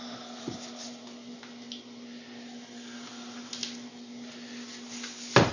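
A steady low hum with quiet handling of wooden parts. A light knock comes about half a second in, and near the end a single sharp knock as a plastic bottle of wood glue is set down on the wooden workbench.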